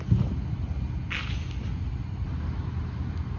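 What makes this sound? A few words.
football kick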